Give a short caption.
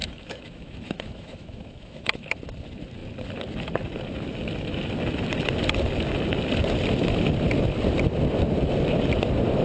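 Mountain bike rolling fast over a dirt trail: tyre rumble with frequent sharp clicks and rattles as the bike hits bumps.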